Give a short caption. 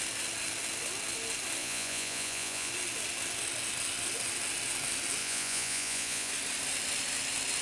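Lego Technic plastic gear train of a three-speed gearbox running under a Power Functions electric motor: a steady whir of meshing gears over a constant motor hum.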